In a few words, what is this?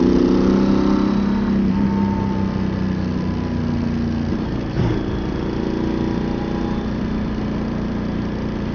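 motorcycle engine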